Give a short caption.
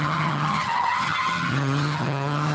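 Lada saloon's four-cylinder engine revved hard, its pitch climbing and dropping again and again as it is driven through a tight tyre slalom, with the tyres squealing and skidding through the turns.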